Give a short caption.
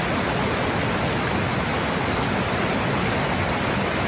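Water rushing and splashing over rocks in a small rocky cascade.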